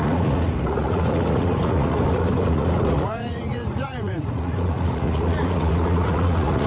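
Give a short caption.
Two drag-race cars running at the starting line.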